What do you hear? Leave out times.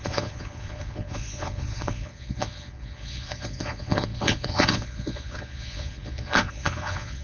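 Plastic CD jewel case being handled and closed: sharp clicks and taps throughout.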